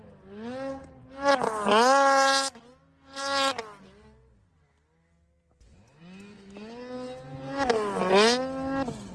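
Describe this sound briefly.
Snowmobile engine revving up and down through deep powder, its pitch wavering constantly.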